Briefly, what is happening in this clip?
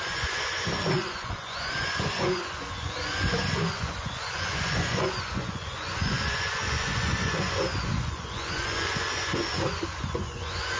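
Corded electric drill boring holes in a large plastic water jug, run in short trigger bursts.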